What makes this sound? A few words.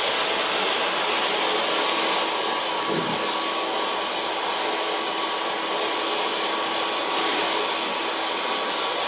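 hiss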